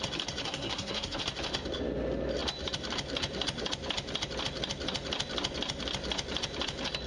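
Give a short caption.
Belt-driven benchtop power hammer rapidly striking a red-hot steel bar, its ram hammering in a fast, steady rhythm.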